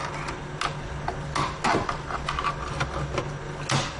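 Steel reduction clamp clicking and scraping against a plastic pelvis model as it is worked into place, a few separate sharp clicks and knocks, the loudest near the end, over a steady low hum.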